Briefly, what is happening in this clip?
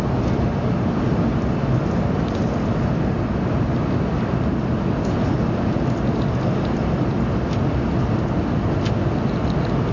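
Steady running noise inside the passenger cabin of a 700 series (3000 subseries) Shinkansen at speed: an even low rumble with a hiss over it.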